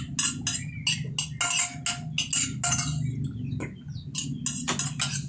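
Metal spoon clinking and scraping against a ceramic bowl while eating soup: quick, irregular clinks, some ringing briefly, with a short slurp near the end.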